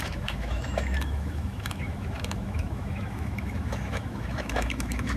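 Several cats crunching dry kibble, heard as a scatter of small, irregular crunching clicks over a low steady rumble.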